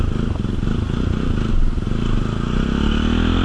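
Motorcycle engine running under way while being ridden, its pitch rising toward the end as the bike speeds up.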